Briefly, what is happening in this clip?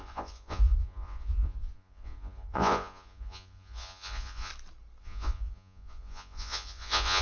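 Plastic wrap and foil wrappers of a 2019-20 Upper Deck hockey card box crinkling and tearing as the box is opened and its packs are pulled and ripped open.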